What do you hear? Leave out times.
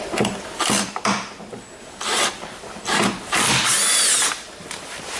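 Cordless drill-driver running in several short bursts to back out the fasteners holding a snowmobile hood.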